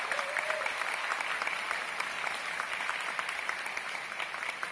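Concert hall audience applauding, a dense patter of clapping that slowly dies down near the end.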